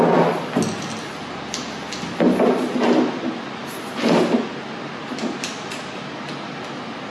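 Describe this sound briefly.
Knocks and rattles of a camera tripod and monopod being handled and assembled on a table, as the column sections are twisted and the pole is fitted to the tripod head.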